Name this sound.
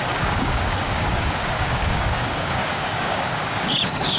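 ambience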